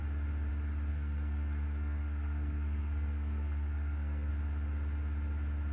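Steady low hum with a faint hiss, unchanging throughout: background noise of the recording.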